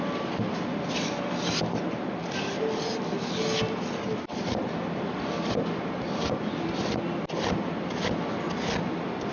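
Chinese cleaver cutting raw pork on a plastic cutting board: a few knocks of the blade on the board while slicing, then from about halfway a regular chopping, about one knock every two-thirds of a second, as the strips are diced. Steady background noise runs underneath.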